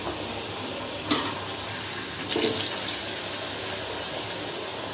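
Hot oil sizzling steadily in a kadhai as a potato puri deep-fries, with a few light clicks about one, two and a half and three seconds in.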